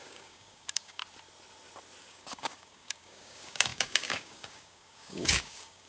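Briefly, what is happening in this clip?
Handling noise from a camera being taken off its tripod and moved by hand: scattered clicks, taps and rustles.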